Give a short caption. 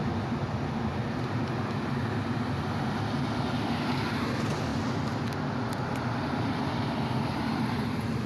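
Street traffic: cars driving past with a steady hiss of tyres and a constant low engine drone underneath.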